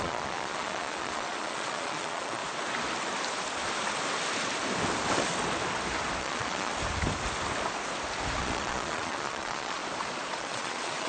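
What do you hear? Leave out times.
Shallow river rapids rushing and splashing steadily around the bow of a packraft, with a few short, louder splashes now and then.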